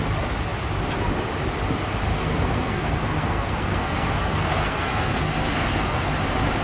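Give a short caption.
Heavy diesel dump truck engines running.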